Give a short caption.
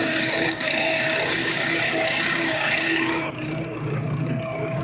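Tractor diesel engine running steadily, heard from on board the tractor.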